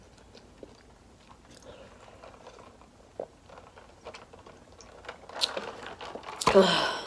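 Close-up swallowing sounds as sips are drunk from a plastic cup, faint at first. Near the end comes a short voiced mouth sound, then a couple of sharp knocks as the cup is lowered.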